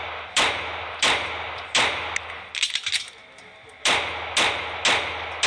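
9mm pistol firing a four-shot string at a steady pace, a pause of about two seconds with a few small clicks and clacks of a reload, then four more quick shots. Each shot rings out with the echo of an indoor range.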